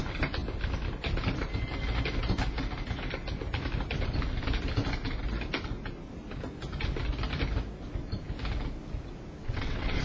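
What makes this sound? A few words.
clicking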